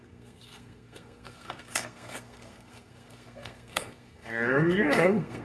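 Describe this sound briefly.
A package being worked open by hand.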